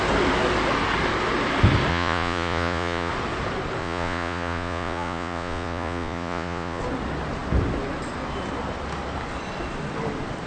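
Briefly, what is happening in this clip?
City street ambience.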